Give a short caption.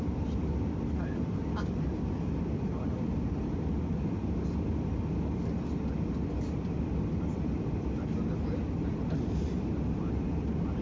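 Steady low drone of a jet airliner's cabin in flight, engine and airflow noise holding an even level throughout.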